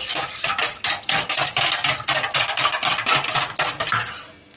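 Wire whisk beating eggs and sugar in a stainless steel bowl: a rapid run of metal clicks and scrapes of the whisk against the bowl, stopping about four and a half seconds in. The eggs are being beaten until the sugar dissolves.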